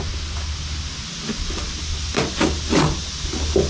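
Small cardboard box being handled and its flaps pulled open: a few short scrapes and crackles in the second half, over a steady low hum.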